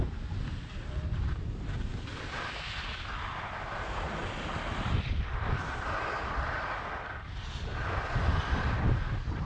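Wind buffeting an action camera's microphone during a ski descent, with the skis hissing and scraping over snow in swells every few seconds.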